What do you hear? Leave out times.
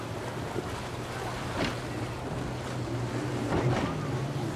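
Twin Yamaha 350 V8 outboards running at speed, a steady engine hum under rushing water and wind noise on the microphone.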